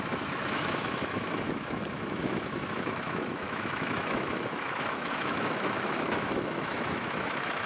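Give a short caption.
Truck engine running steadily.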